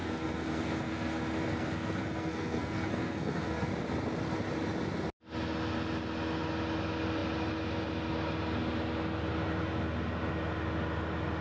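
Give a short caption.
Engine and propeller of a small single-engine propeller airplane running steadily in flight, heard from inside the cabin.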